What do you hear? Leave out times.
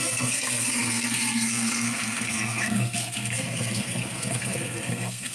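Kitchen tap running into a stainless steel bowl while hands swish and rub peeled shajikan pieces in the water, with scattered knocks and clinks.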